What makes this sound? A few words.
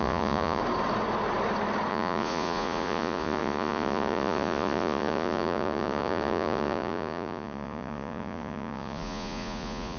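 diesel train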